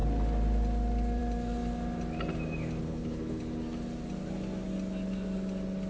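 Car engine humming steadily, heard inside the cabin as the car pulls through a turn, with a brief high squeak about two seconds in.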